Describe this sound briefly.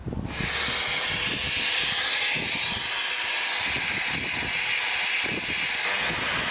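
A few handling knocks.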